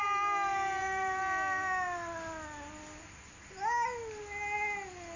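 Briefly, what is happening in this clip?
Tomcats yowling at each other in a mating-season standoff over a female.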